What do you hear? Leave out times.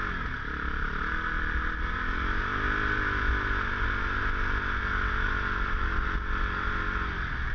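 Dirt bike engine running under way, heard from the bike itself as it crosses rough grass; the revs rise and fall several times as the throttle is opened and closed, over a steady low rumble.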